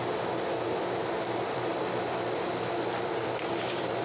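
A steady low room hum, like a fan or air conditioner running, with a few faint light clicks of sticker sheets and paper being handled, mostly near the end.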